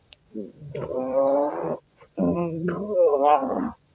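A person's wordless moaning: two drawn-out, wavering cries, the second starting about halfway through.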